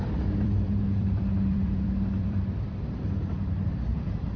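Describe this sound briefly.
Manifest freight train of tank cars rolling past, a steady low rumble of wheels on the rails.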